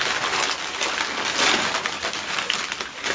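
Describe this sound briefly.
Tissue paper crinkling and rustling as it is pulled open and unwrapped by hand.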